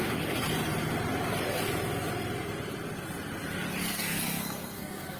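Motorbike engine running and wind rushing over the microphone while riding, the rumble fading away. A brief whoosh about four seconds in.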